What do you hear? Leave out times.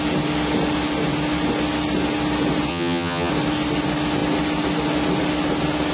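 Compressed-air spray guns hissing while spraying chemical silvering (spray chrome) onto a stone tile, over a steady machine hum.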